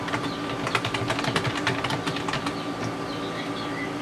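Rapid light clicks of keys on a computer keyboard for about two and a half seconds, thinning out to a few scattered clicks.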